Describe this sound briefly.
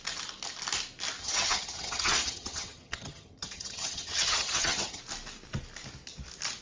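Foil trading-card pack wrappers crinkling and tearing as they are slit with a pointed tool and pulled open, in irregular bursts of rustling.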